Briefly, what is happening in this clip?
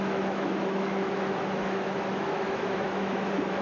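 Steady mechanical hum with a constant low drone and an even hiss, like a fan or ventilation unit running.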